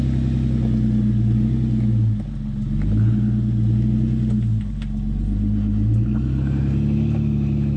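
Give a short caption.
Toyota 4Runner engine running at low speed, its revs rising and falling several times as the truck is worked over the trail, with a few faint clicks.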